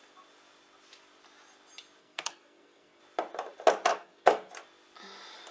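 Sharp clicks and knocks of a Redmond immersion blender being handled and fitted together: one click about two seconds in, then a quick cluster of knocks around three and a half seconds in, followed by a brief rustle as the cord is moved. The blender motor is not running.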